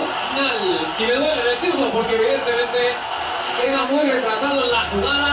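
Speech only: a television football commentator talking steadily in Spanish, quieter than a voice close to the microphone.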